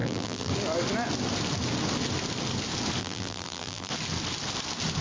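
Heavy rain pouring down in a thunderstorm, a loud, steady hiss of rain striking hard surfaces.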